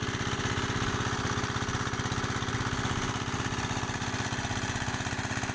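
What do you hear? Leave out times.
A small diesel engine and an electric water pump running steadily together. They drive the paralleled pumps of a well-drilling rig that flush drilling mud up out of the borehole.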